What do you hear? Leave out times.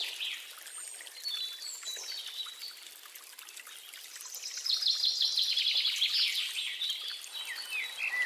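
Birds chirping in quick high twitters.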